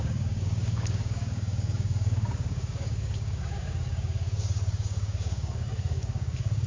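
An engine running steadily at low speed, giving an even low hum, with a few faint clicks over it.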